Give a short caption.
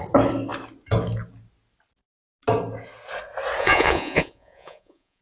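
Close-miked eating of instant noodles: chewing and slurping in four short bursts, with a few sharp clicks.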